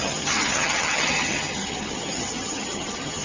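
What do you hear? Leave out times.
CNC press brake running with a steady machine hiss and hum.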